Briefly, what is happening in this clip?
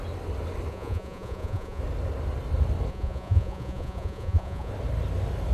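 Wind buffeting the microphone as a steady, flickering low rumble.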